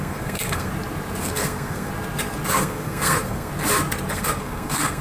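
Steel ladle scraping and pressing blended lemon pulp against a stainless-steel mesh strainer: about half a dozen short, faint scraping strokes, coming closer together after the first second or two.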